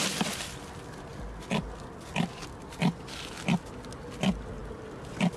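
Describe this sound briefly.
Jack crevalle grunting in an ice-filled cooler: a crunch and rustle of ice as the fish is laid in.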